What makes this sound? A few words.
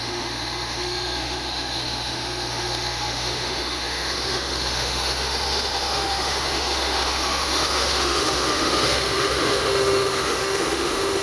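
tractor engine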